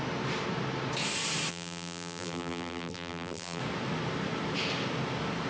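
TIG welding arc being struck and run along a joint while filler rod is fed in. A hiss lasting about a second comes in about a second in, with a short crackle about three and a half seconds in, over a steady hum.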